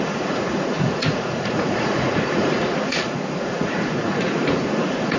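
A few sharp clicks and taps from handling an RC crawler's roll cage and its small parts during assembly. The loudest comes a little past halfway, with fainter ones before and after, over faint room hiss.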